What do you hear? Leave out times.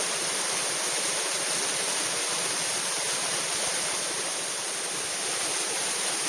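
Small cascading waterfall splashing into a rock pool: a loud, steady rush of falling water.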